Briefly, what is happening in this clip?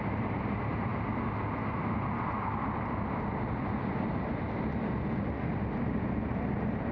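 Interior running noise of an N700-series Shinkansen train at speed, heard from inside a passenger car: a steady rushing rumble with a faint high tone over it.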